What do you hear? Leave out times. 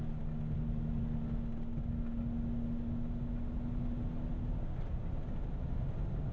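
Heavy rigid truck's diesel engine running while driving, heard from inside the cab over steady tyre and road noise. The engine note changes pitch a few times.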